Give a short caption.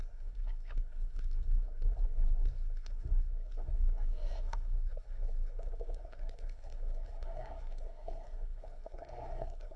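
Underwater sound picked up by a submerged camera: low rumbling water movement with crackling bubbles.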